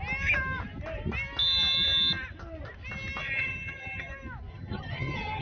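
A referee's whistle blown once for just under a second, about one and a half seconds in, loud and shrill. Around it, girls' voices shout and call out on the field.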